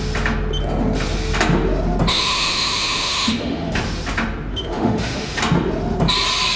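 Haas VF5 side-mount automatic tool changer cycling through tool changes: clicks and clunks of the changer arm and spindle, broken twice, about two and a half seconds in and again near the end, by a loud hiss of air lasting a little over a second as the tool is released from the spindle.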